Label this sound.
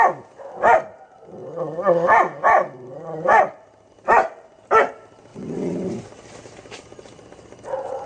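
dog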